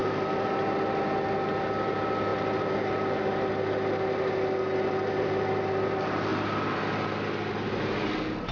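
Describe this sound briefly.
John Deere 7700 tractor's six-cylinder diesel running steadily under load while working a Maschio Gabbiano rotary harrow, heard from inside the cab, with a steady whine over the engine.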